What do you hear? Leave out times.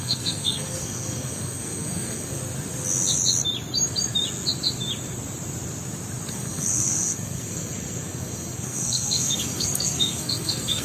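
Crickets chirping steadily in a high band, with three short clusters of bird chirps.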